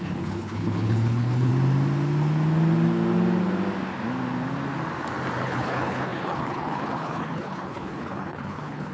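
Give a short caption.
Road traffic.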